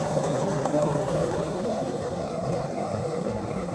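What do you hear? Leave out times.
Propane gas forge with a T-Rex burner running at low pressure (about half a bar) during its first firing.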